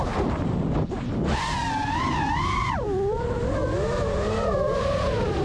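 FPV quadcopter's brushless motors and propellers whining, the pitch rising and falling with the throttle: briefly cut about half a second in, pushed higher for about a second from near one and a half seconds in, then dropping to a steadier, lower whine.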